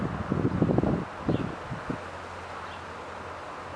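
Leafy tree branches rustling and crackling as a branch holding a honeybee swarm is shaken by hand. The rustling is strongest in the first half and dies down to a faint steady hiss.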